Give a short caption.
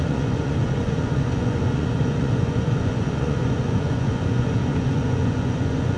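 Turboprop airliner in flight heard from inside the cabin beside the engine: a steady drone of propeller and engine with several held, even tones over a rushing hiss, unchanging throughout.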